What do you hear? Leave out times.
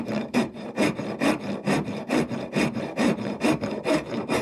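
A file rasping back and forth across wood in quick, even strokes.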